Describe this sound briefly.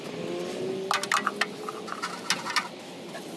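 Long-handled scrub brush scrubbing a soapy ambulance wheel.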